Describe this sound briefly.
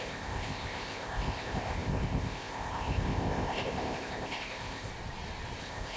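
Indian Railways superfast express running through a station at speed: two long horn blasts from its locomotive.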